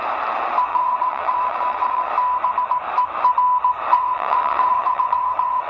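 W1AW Morse code practice transmission heard through a Degen DE1103 shortwave portable's speaker: one steady beep keyed on and off in dots and dashes over radio hiss. The code is sent by computer, so the keying is very stable.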